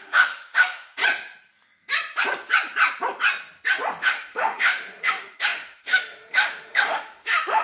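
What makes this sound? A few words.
dog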